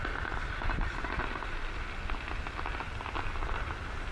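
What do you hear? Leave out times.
Fireworks crackling overhead: a dense, irregular patter of small sharp pops like rain, from crackling stars in the bursts, over a steady low rumble.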